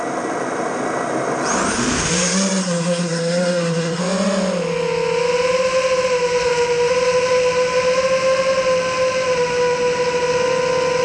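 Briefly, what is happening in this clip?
FPV quadcopter's electric motors whining.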